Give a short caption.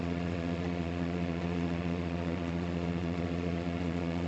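John Deere 8110 tractor engine running steadily under load inside the cab while pulling a planter, a continuous hum with steady low tones.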